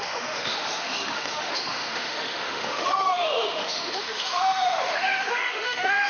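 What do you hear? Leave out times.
Live game sound in a basketball gym: a basketball bouncing on the court amid the voices of players and spectators.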